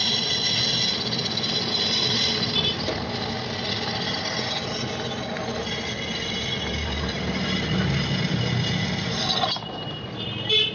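Drill press running, its twist bit boring through a metal knife blank with a steady high whine of metal being cut. The sound drops off and changes about nine and a half seconds in.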